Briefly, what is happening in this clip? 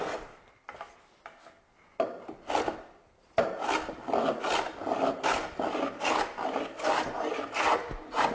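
A No. 5 jack plane set for an aggressive cut, shaving a hardwood board in a rapid run of short rasping strokes, diagonal and across the grain: rough stock removal to hollow the board's centre.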